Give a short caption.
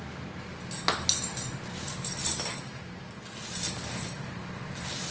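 Chef's knife chopping an onion finely on a plastic cutting board.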